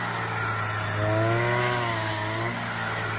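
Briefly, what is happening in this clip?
Petrol brush cutter engine with a homemade rice-cutting attachment, running steadily.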